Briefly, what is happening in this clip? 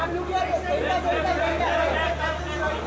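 Overlapping voices of a group of photographers calling out, over a low steady hum.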